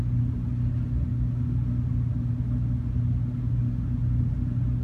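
Steady low hum over a rumble, unchanging: the room's background noise.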